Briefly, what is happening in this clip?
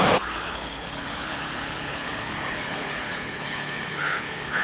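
Crows cawing from the treetops.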